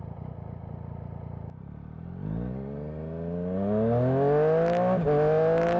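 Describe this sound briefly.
Yamaha MT-09's inline three-cylinder engine through an Akrapovic titanium Racing Line exhaust, heard close to the exhaust while riding.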